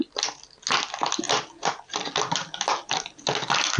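Cardboard and plastic toy packaging being pulled and torn open by hand: an irregular run of crackling and rustling, with a soft thump near the end.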